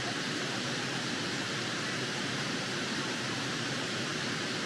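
Steady rush of a waterfall and whitewater cascades over granite boulders, the creek running high with water after days of rain.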